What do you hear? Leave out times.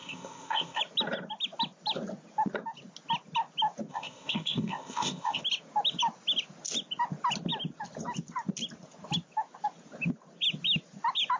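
Mallard ducklings peeping continuously: short, high peeps in quick runs, over low rustling as they move through the dry leaves and twigs of the nest.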